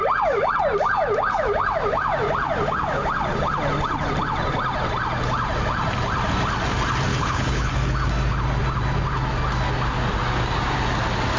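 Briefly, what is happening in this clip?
Police car siren sounding a fast, repeating yelp as the lead car of a motorcade approaches and passes.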